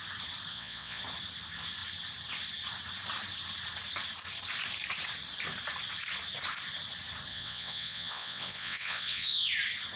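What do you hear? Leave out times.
Long-tailed macaques shifting about on dry leaf litter, the leaves crackling in short bursts, over a steady high drone.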